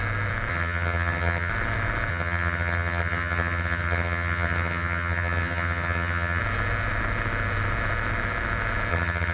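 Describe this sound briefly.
Quicksilver Sport 2S ultralight's engine and pusher propeller running steadily in cruise flight, a constant loud drone.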